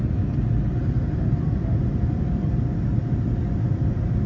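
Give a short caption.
Boeing 787-10 cabin noise heard from a window seat over the wing: a steady low rumble of airflow and engines during the descent into landing.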